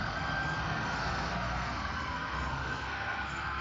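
Police siren sounding in the distance over a low, steady rumble of vehicles, as police cars approach escorting an oversize load.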